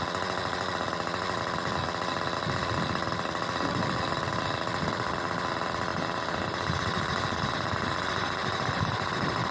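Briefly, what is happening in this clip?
A powered road-works tool running steadily, with a fast, even mechanical pounding that does not let up.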